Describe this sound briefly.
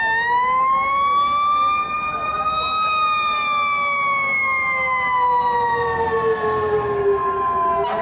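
FDNY fire apparatus sirens wailing.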